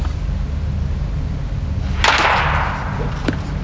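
A baseball bat hitting a soft-tossed ball once, about two seconds in: a sharp crack with a short ringing tail, over a steady low hum.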